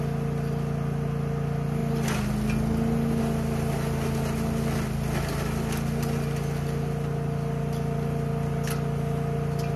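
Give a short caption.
Billy Goat trailer-mounted leaf vacuum running steadily at a constant pitch, with crackles and clicks of leaves being sucked up through its intake hose.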